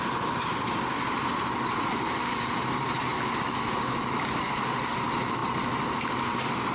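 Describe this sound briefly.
Engine of an on-site concrete mixer running steadily, a constant drone that does not let up.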